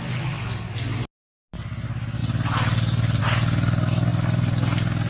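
A steady low hum of a running engine. The audio drops out completely for a split second about one and a half seconds in, and the hum resumes straight after.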